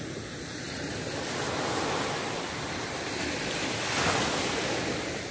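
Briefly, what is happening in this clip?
Ocean surf breaking on a beach.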